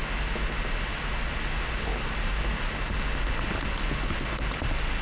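Computer keyboard being typed on: scattered key clicks at first, then a quick run of taps through the second half, over a low steady hum.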